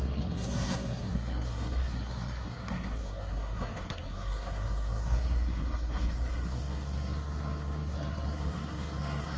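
John Deere backhoe loader's diesel engine running as it plows snow, a steady low rumble, heard from a distance.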